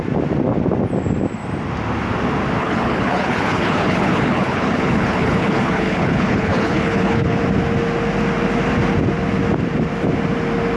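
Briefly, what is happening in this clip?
JLG 1255 telehandler running while its hydraulics work the stabilizers and telescope the boom out.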